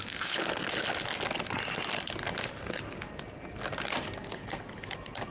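Snack bag crinkling and crackling as it is handled, busiest in the first couple of seconds, then a few scattered crackles.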